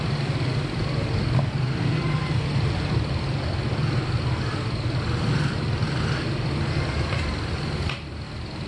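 A motor or engine running steadily with a low hum, easing off briefly near the end, with one light knock just after.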